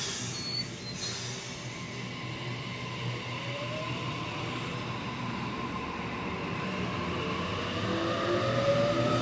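Sydney Trains electric suburban train pulling away from the platform, its traction motors whining in rising tones that climb as it gathers speed, over the rumble of the wheels. A brief air hiss at the start, and the sound grows louder toward the end.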